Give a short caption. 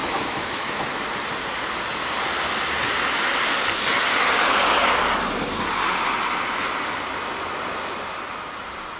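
JR East 583 series electric train running past on the rails.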